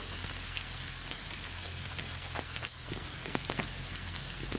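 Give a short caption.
Steady rain falling, an even hiss with scattered louder drops striking close by over a low rumble.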